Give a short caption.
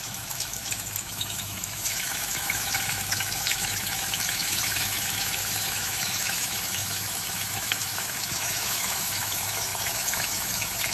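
Chicken wings frying in shallow hot oil in a frying pan: a steady sizzle with scattered pops and crackles.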